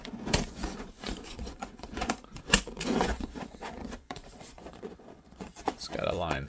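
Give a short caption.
Handling noise from fitting the panels of a pop-up docking-bay diorama together: irregular light taps, scrapes and rustles as the pieces are lined up and pressed into place.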